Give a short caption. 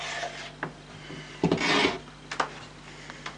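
Irregular scraping and rubbing strokes of a plastic scraper spreading wet filler into model railway track.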